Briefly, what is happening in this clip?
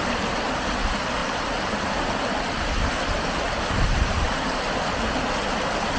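Steady rushing of flowing water.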